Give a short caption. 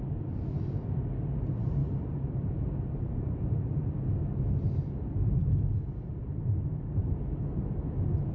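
Car cabin noise while driving at highway speed: a steady low rumble of tyres and engine.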